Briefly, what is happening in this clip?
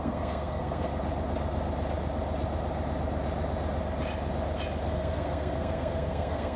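ScotRail Class 158 diesel multiple unit running slowly past.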